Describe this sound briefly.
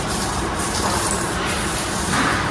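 A sudsy car tyre being scrubbed, a continuous uneven rubbing of strokes across the rubber.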